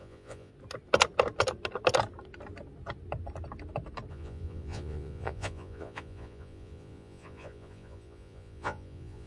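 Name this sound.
cordless drill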